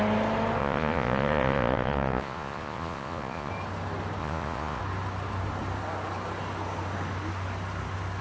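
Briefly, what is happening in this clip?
Sports cars accelerating hard away one after another.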